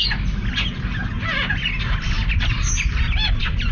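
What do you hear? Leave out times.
A pack of African wild dogs twittering: many overlapping high-pitched chirps and squeaks, bird-like, over a low steady rumble.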